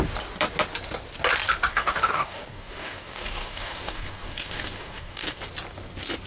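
Eating a lettuce-wrapped bite of grilled pork: crisp crunching and small clicks of chopsticks and dishes, over the sizzle of pork on a tabletop griddle.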